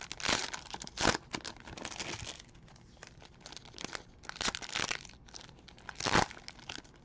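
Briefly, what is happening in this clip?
Trading card pack wrappers crinkling and tearing as they are ripped open by hand, in irregular clusters of crackles with short pauses between.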